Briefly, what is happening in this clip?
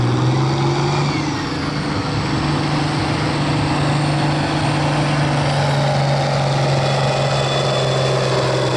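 Hot stock pulling tractor's turbocharged diesel engine running hard at a steady pitch under load.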